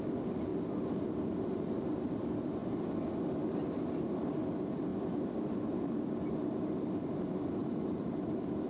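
Boeing 737 jet engines at takeoff thrust heard from inside the cabin: a steady, loud rush mixed with the rumble of the wheels rolling down the runway during the takeoff run.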